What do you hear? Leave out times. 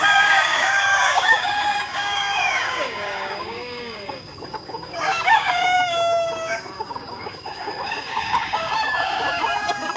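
A large flock of roosters and hens: roosters crowing again and again, several crows in turn and some overlapping, with clucking in between.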